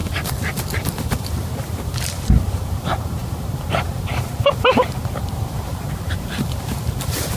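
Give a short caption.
Cairn terrier digging at turf with its paws, a run of scratching and tearing at grass and soil.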